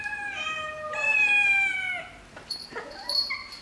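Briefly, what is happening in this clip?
A very young kitten, eyes still closed, mewing over and over in thin, high cries.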